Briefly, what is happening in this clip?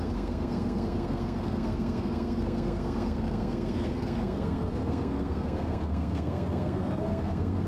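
Onboard sound of a 1996 Nova Bus RTS with a Detroit Diesel Series 50 engine and Allison VR-731 transmission, running steadily.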